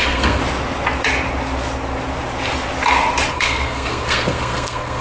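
Handling noise as the termination insulator is moved beside a chain hoist: a few short clinks and knocks of hard parts, the loudest about two and a half seconds in, over a steady low hum.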